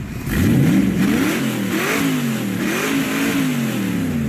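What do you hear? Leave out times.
Carbureted V8 in a bodiless Lotus Esprit chassis, running through short upturned mufflers.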